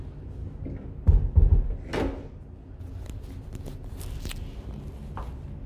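A few heavy, dull thumps about a second in, followed by a short rustling scrape, then a few faint clicks.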